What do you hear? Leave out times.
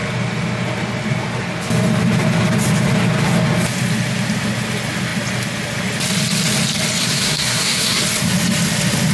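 Cooking sounds.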